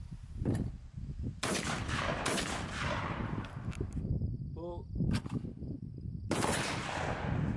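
Shotguns firing at clay targets: several blasts, the loudest about one, two and six seconds in, each followed by a long echoing tail.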